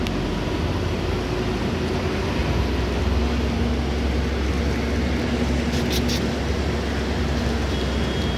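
Steady engine hum and road rumble heard from inside a moving vehicle, with a strong low drone throughout.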